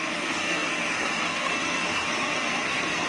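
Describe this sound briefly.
Electric-motor-driven band sawmill cutting lengthwise through a teak block: a steady, loud machine whine over the hiss and rasp of the blade in the wood. It dips briefly.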